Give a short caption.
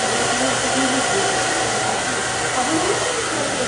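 Handheld hair dryer running steadily on high, a constant rushing blow of air with a thin steady motor whine, as it dries wet hair.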